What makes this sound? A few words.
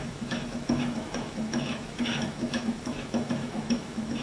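combination lock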